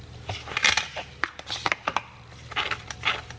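A knife spreading cream cheese across a bagel half: a series of short, uneven scrapes and clicks.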